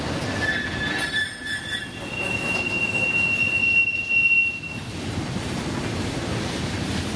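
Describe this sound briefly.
Freight cars, gondolas and steel-coil cars, rolling through a tight curve with a steady rumble. Their steel wheels squeal against the rail in short, high-pitched spells.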